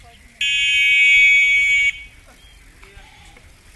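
A loud, steady buzzing tone that holds one pitch, starting about half a second in and cutting off suddenly after about a second and a half.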